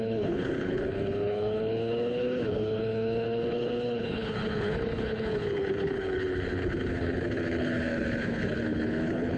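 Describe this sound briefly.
Yamaha R6 sport bike's 600 cc inline-four engine running at high revs through a fast track lap: the pitch climbs under acceleration, drops sharply at each upshift, and falls away under braking for corners before climbing again. Wind rush is heard over the engine throughout.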